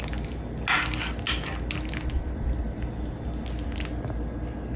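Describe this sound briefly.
Metal serving utensils working through a cheesy baked pasta dish, with a few sharp clinks of metal on the dish and plate.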